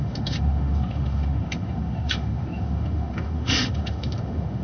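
A small plastic sauce packet being bitten at and torn open with the teeth: scattered small clicks and crinkles, with one louder crinkle near four seconds in, over a steady low hum.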